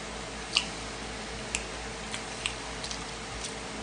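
A person chewing food quietly over a faint steady hum, with a few short, light clicks, the loudest about half a second in.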